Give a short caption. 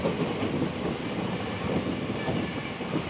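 Intercity express passenger train running at speed: steady running noise of the coaches and wheels on the track.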